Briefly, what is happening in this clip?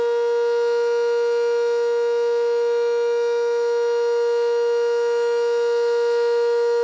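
Sentry 10V outdoor warning siren sounding the steady Alert signal, a loud, unwavering tone.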